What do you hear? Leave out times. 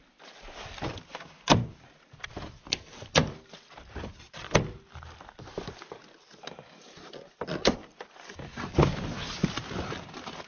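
Overhead garage door parts being handled and moved: a run of sharp knocks and thunks.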